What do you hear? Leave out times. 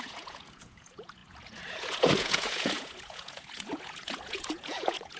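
Water splashing and trickling as a hooked fish thrashes and is lifted from the water.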